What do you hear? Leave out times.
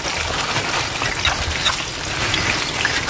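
Potato fries deep-frying in hot oil in a wok.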